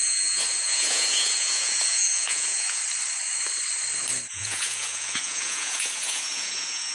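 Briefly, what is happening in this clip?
Steady high-pitched drone of forest insects.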